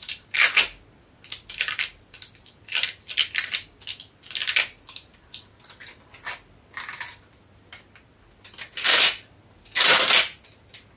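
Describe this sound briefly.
A spoon spreading and smoothing wet seed crispbread dough thinly over parchment paper on a baking tray.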